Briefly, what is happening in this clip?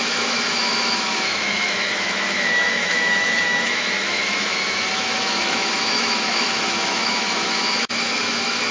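An electric motor running steadily with a whine.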